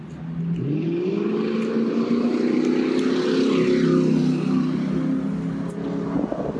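A motor vehicle drives past, its engine note rising as it speeds up about half a second in, loudest midway, then fading away.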